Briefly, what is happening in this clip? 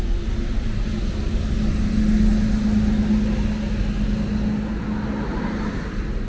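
A motor vehicle passing close by in traffic.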